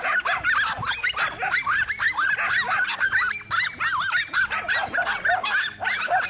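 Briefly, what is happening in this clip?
A pack of dogs barking and yapping without pause, many short, high, overlapping barks, as they hold a cornered monitor lizard at bay.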